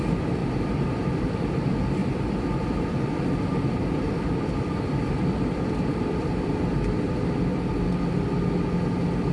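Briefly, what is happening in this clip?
Cabin noise from a window seat over the wing of an Airbus A320-214 in flight: the steady sound of its CFM56 engines and the airflow past the fuselage.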